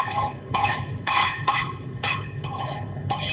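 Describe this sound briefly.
Metal utensil repeatedly scraping and knocking against a frying pan as vegetables are scraped out of it, the pan ringing after many of the strokes.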